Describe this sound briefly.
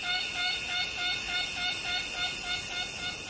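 Tropical forest ambience at dusk.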